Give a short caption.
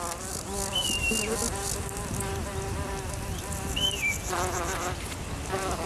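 A fly buzzing in two long stretches over a background of insect chirring, with a few short high chirps.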